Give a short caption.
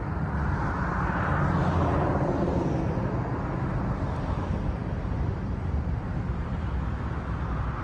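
Road traffic.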